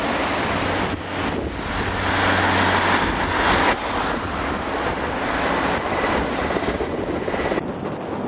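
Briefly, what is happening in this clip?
Wind rushing and road noise heard from a moving vehicle: a steady, loud rush of air over the microphone with a low engine hum underneath.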